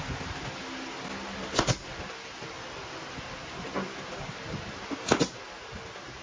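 About five sharp knocks, a second or two apart, over a steady hum that cuts off near the end.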